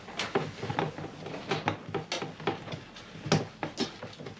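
Microfiber cloth rubbing wax into green fiberglass engine shroud panels: irregular scuffing wipes, several a second, with one louder stroke about three and a half seconds in.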